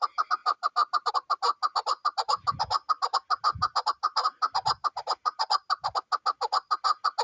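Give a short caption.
Chukar partridge calling in a long, unbroken run of rapid, evenly repeated notes.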